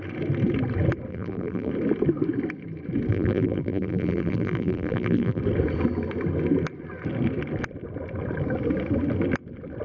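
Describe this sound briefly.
Muffled underwater noise picked up by a camera submerged in the sea: continuous low rushing and bubbling of water around the scuba divers.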